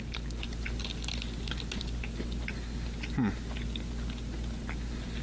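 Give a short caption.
A person chewing a mouthful of soft caramel stroopwafel, heard as many small wet clicks and ticks; the wafer is soft and does not crunch.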